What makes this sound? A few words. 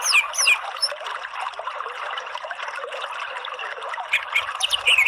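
thrush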